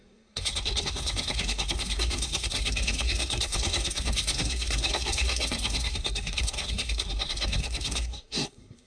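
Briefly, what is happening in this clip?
Steel chisel paring wood while guided in a wooden jig: long, continuous scraping strokes with a fine rapid chatter.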